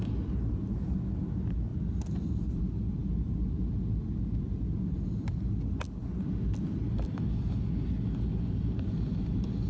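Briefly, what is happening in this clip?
Steady low rumble inside a jet airliner's cabin in flight: engine and airflow noise at a window seat over the wing.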